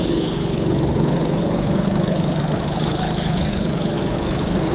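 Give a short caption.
Rental go-kart's small engine running hard, heard close from the driver's seat, its revs rising and falling several times as it drives through the corners.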